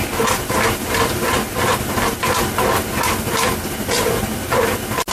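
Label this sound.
spatula on strainer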